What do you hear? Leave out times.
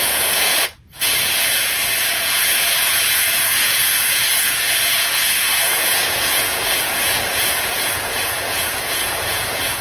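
Airbrush spraying paint.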